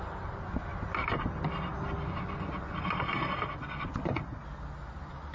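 A few sharp knocks and clatters of things being handled and set down at a kitchen counter, the loudest a little over a second in and about four seconds in, over a steady low hum.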